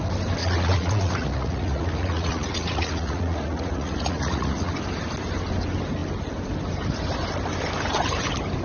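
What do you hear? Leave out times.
Water lapping and washing against the shore in a steady wash, with a few sharper splashes.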